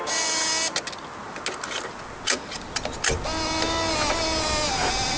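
Radio receiver hiss with two sharp clicks under a second apart, then several wavering, slightly gliding whistle tones as the receiver is tuned.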